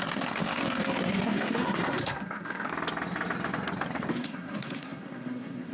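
Jackhammer pounding rapidly and loudly, dropping away sharply a little over two seconds in, leaving much quieter noise with a few clicks.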